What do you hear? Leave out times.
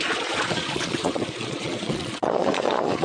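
Running water splashing and trickling over hands and vegetables being rinsed in a shallow stream.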